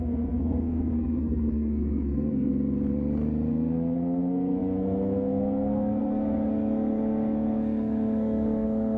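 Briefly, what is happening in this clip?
Yamaha FZ-09's 847 cc inline-three engine heard from the rider's seat while riding.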